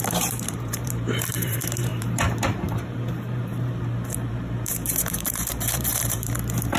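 Foil Pokémon booster pack wrapper crinkling and crackling as it is picked up and handled, in scattered crackles at first and then denser crinkling over the last few seconds.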